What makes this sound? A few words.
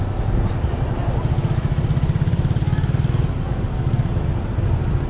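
motorcycle engine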